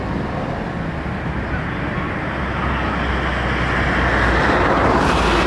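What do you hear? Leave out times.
Boeing 737-800's CFM56-7B jet engines running as the airliner touches down and rolls out on the runway.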